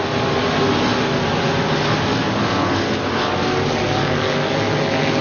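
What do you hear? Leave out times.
Several dirt-track race car engines running hard around the oval, their pitches rising and falling as the cars go down the straight and through the turns.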